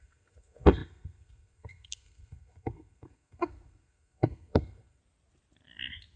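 Cardboard figure box being handled, giving a string of separate sharp knocks and taps, the loudest about half a second in, with a short scrape near the end.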